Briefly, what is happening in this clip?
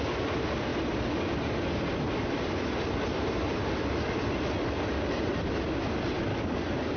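Freight train's cars rolling past steadily: a continuous rumble of steel wheels on rail, with rapid clicking from the wheels.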